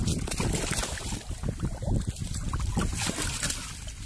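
Irregular splashing of a hooked fish thrashing at the water's surface, with wind rumbling on the microphone.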